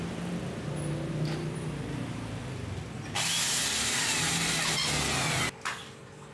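Electric hand drill boring a hole through an aluminium rack tube for a rivet. It runs for about two and a half seconds from about halfway in, then stops abruptly, with a click right after.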